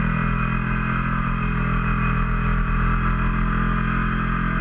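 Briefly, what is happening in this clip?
Motorcycle engine running under way with steady wind rush over the mic.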